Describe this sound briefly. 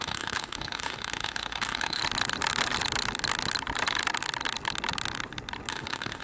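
Handcycle rolling along rough asphalt.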